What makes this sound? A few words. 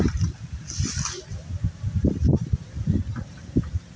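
thumps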